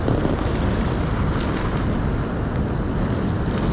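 Wind buffeting the microphone as a steady low rumble, over the wash of the sea.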